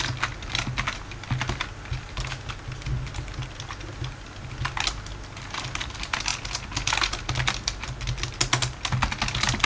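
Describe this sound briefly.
Computer keyboard typing in quick, irregular bursts of keystrokes with short pauses between them, over a low steady hum.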